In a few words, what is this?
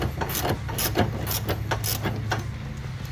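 ratchet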